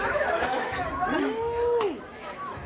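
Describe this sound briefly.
Several people talking at once in close, lively chatter.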